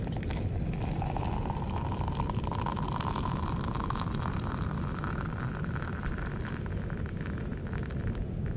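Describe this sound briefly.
Hot water pouring from a stovetop kettle into an AeroPress chamber onto coffee grounds. The pour's pitch rises steadily as the chamber fills, over a steady low rumble.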